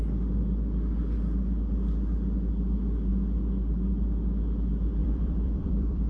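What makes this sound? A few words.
hum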